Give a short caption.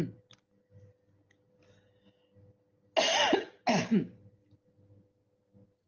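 A woman coughing into her fist.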